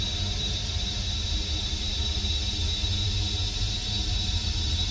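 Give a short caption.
Experimental ambient noise track.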